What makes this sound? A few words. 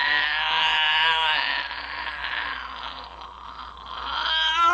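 human scream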